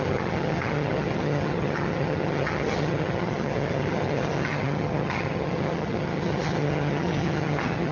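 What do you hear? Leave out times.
Cotton seed dryer plant running: a steady, loud machine drone with a low hum from its motors and blowers.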